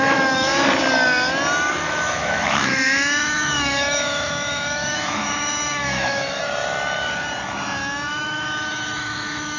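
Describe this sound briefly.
T-Rex 600 Nitro radio-controlled helicopter flying: the nitro glow engine and spinning rotors whine continuously, the pitch swooping up and down as it is thrown through manoeuvres.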